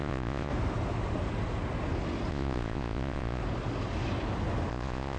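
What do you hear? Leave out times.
Steady low rumble of a passing ship with wind buffeting the microphone.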